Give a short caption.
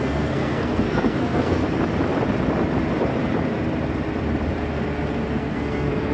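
Jeep engine running while driving, over a steady rushing noise.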